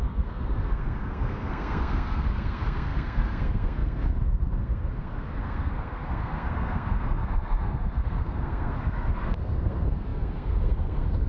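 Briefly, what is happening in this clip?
Strong gusty wind rumbling on the microphone throughout.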